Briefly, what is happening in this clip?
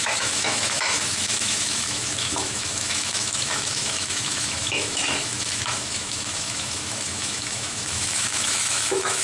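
Carrot strips and diced green capsicum frying in hot oil in a metal pan, a steady sizzle, with scattered clicks and scrapes of a plastic spoon stirring them against the pan.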